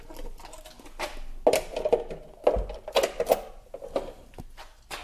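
Irregular clicks and rattles of hands handling wires and alligator clips on a wooden test board, hooking up the wiring of a homemade fire alarm system.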